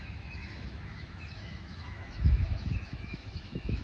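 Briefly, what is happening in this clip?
Outdoor ambience: birds calling on and off over a steady low rumble.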